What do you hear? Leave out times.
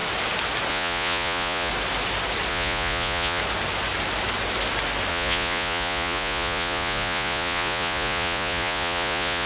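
Steady rain-like hiss, even throughout, with a few faint ticks like single drops.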